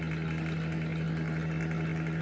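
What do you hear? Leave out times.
Fan heater's blower motor and fan running steadily with a strong low hum and a rush of air.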